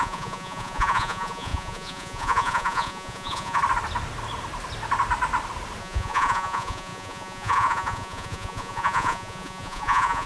小粗坑路, Xiaocukeng, Pinglin Dist. - Birdsong
Birdsong
Zoom H4n + Rode NT4